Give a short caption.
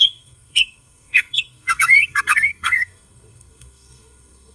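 White-rumped shama calling.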